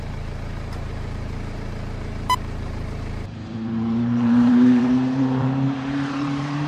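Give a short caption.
Car engine running steadily.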